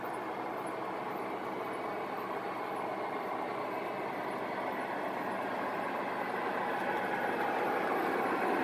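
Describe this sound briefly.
O-scale model train of three MTH Premier GE AC6000 diesel locomotives running on three-rail track: the locomotives' onboard diesel engine sound and the wheels rolling on the rails.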